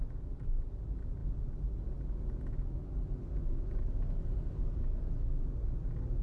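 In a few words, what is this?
car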